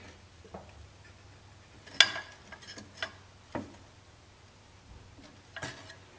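A few scattered metallic clicks and knocks, the sharpest about two seconds in, as the rigid hydraulic line on a backhoe's hydraulic cylinder is pried up and bent.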